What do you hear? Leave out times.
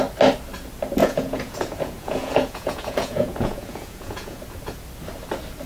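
Small clicks and taps of a 3 mm hex driver and a metal screw being worked into a blind nut through the engine mount on a model plane's firewall.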